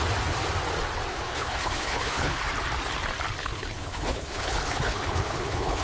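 Sea waves washing up a sandy beach: a steady, loud rush of surf.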